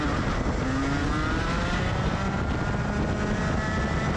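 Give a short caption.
Rotax Max Senior kart's 125 cc single-cylinder two-stroke engine running hard on track.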